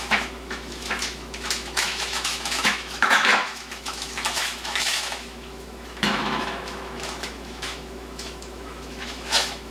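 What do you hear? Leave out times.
Plastic wrapping on frozen tilapia fillets crinkling and being cut open, with scattered clicks and knocks as the hard frozen fillets are set into a glass baking dish.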